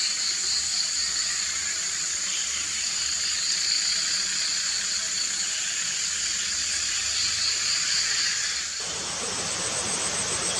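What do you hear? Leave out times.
Outdoor nature ambience: a steady high-pitched hiss with rhythmic pulsing chirps.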